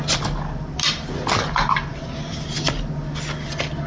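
A deck of cards being shuffled by hand: faint, irregular rustles and soft card taps, with one sharper snap about a second in.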